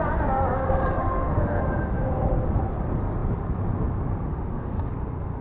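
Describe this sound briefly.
Wind rush and road noise on a motorbike-mounted microphone while riding along a road, with the engine's low hum underneath.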